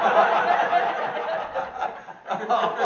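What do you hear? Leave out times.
A small group of adults laughing together.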